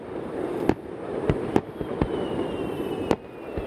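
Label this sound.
fireworks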